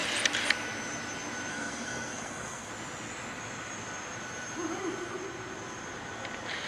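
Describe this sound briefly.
Small electric motor and propeller of a Hobbyzone Champ RC plane buzzing steadily as it takes off and flies.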